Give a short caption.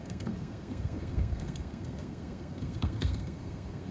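Continuous typing on a 2007 Apple Aluminum keyboard with numeric keypad (A1243), its low-profile scissor-switch keys giving quick, soft clicks in irregular runs, with a few sharper strokes standing out.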